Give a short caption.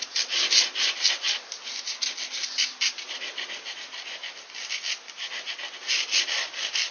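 Pencil sketching: graphite scratching across the sheet in quick, short strokes, with a few brief pauses.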